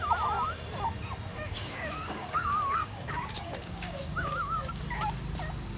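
Puppies playing with a ball toy: short, wavering, warbling squeals come about every two seconds among light knocks and scuffles.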